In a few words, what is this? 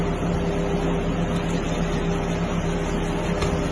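machine hum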